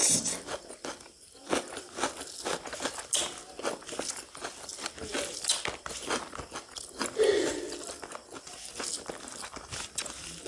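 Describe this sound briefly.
Close-miked eating sounds: crisp crunching bites of raw cucumber and chewing.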